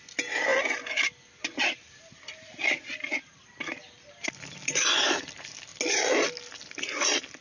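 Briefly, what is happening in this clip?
A flat metal spatula scraping and clinking against a metal kadai as an orange spice paste is stirred and fried, with the paste sizzling.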